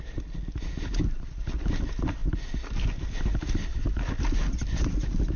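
Downhill mountain bike riding a rough dirt trail, heard from a camera on the bike or rider: a constant low rumble of tyres over dirt and roots, with a rapid, irregular clatter of chain, suspension and frame knocking over the bumps.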